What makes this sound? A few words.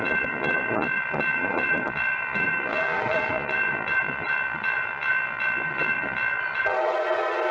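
crossing bell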